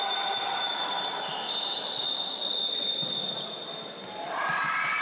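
Spectator crowd cheering and chanting while a handball bounces on the hall floor; the cheering dips briefly and then swells up loudly near the end.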